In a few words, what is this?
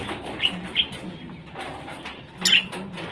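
budgerigar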